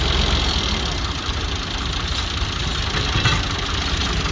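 Diesel tractor engines running steadily, the nearest a Ford 3610, as tractors hitched together work to pull a loaded trolley out of mud.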